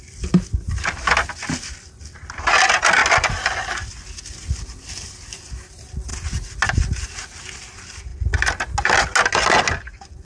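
Irregular crunching and rustling handling noises, with two longer, denser bursts about two seconds in and again about eight seconds in.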